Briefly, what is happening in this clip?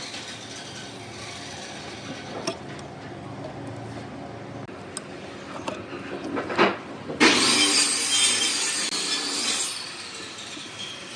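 Wooden workpieces being handled and worked by hand.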